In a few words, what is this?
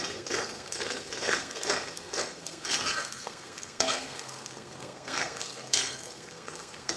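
stirring pan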